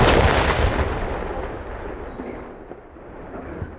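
A single large explosion: a sudden loud blast right at the start that rumbles and fades away over about three seconds.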